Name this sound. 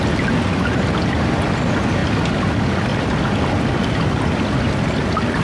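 stream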